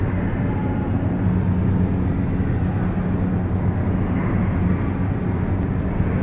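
Ceiling fan running: a steady low hum with a constant rushing noise.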